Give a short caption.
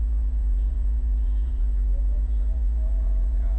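Steady low rumble of night street ambience with a constant hum, and faint distant voices now and then.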